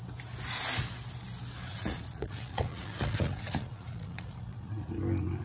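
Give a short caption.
Tissue paper rustling and crinkling in a cardboard shoebox as sneakers are handled and lifted out.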